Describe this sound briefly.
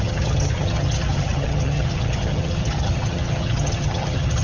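A steady rushing noise with a strong low rumble, with faint short high chirps scattered through it.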